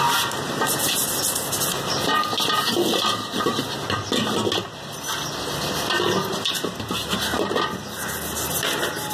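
A car AC compressor from a Toyota Corolla 1.3 being scrubbed with a stiff brush over a basin: irregular scraping strokes with frequent clinks and knocks as the metal body is turned and bumps the basin.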